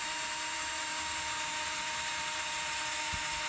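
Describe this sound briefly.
Power drill with an 11/64 bit boring straight down through the metal backing plate of a GE box fan motor.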